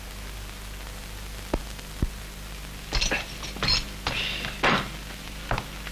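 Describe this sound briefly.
Scattered knocks and thuds of a wooden chair being handled and set down.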